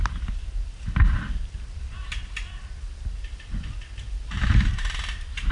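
Airsoft gunfire: scattered sharp shots and a short rattling burst about four and a half seconds in, with a heavy thump a little over half a second in, over a low rumble on the microphone.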